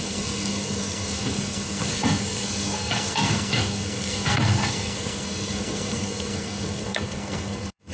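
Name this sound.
frying batter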